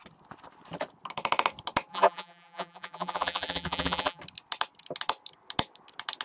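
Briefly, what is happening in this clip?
Claw hammer striking a nail punch to set finish nails down into a door threshold: repeated sharp taps in quick runs, with pauses between runs.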